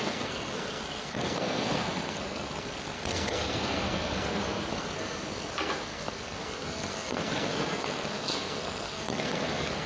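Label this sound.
fireworks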